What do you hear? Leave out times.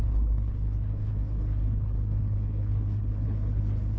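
Heavy truck's diesel engine droning steadily, heard from inside the cab while driving.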